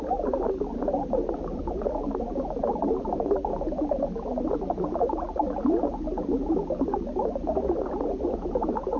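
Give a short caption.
Underwater ambience: a steady, muffled bubbling and gurgling of water, made of many small dense pops with no high, bright sound.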